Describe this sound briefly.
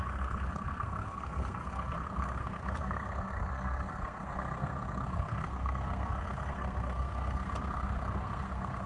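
Small Komatsu crawler dozer running and moving on its tracks.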